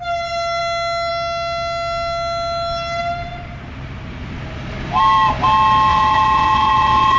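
A train whistle sounds one steady note for about three seconds. After a pause, a two-tone train horn gives a short blast and then a long one of about two seconds, over a steady low rumble of a train running.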